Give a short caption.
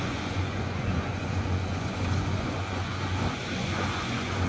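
Sea waves breaking and washing up the beach as a steady surf noise, with wind buffeting the microphone as a low rumble underneath.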